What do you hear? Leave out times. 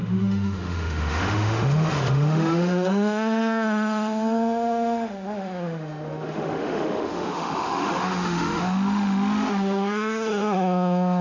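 Tuned Volvo rally car engine run hard, its pitch climbing and falling again and again through gear changes and lifts.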